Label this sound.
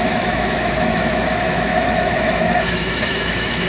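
spotting machine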